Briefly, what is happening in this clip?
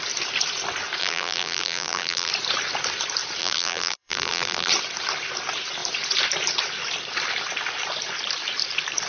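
Garden water feature trickling steadily into a small pool, with scattered small splashes and drips.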